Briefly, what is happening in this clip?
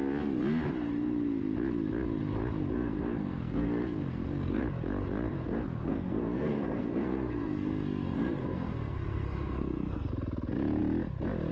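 A 2020 Yamaha YZ250FX's single-cylinder four-stroke engine riding off-road: the revs rise and fall over and over as the throttle is opened and shut, with brief drops off the throttle and a few short knocks.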